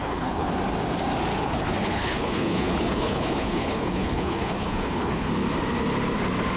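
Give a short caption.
A 270cc rental kart's engine running hard at racing speed, heard from onboard the kart, its pitch rising and falling slowly as the kart speeds up and slows through the corners.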